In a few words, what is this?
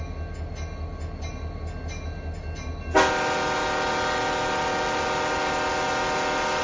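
train horn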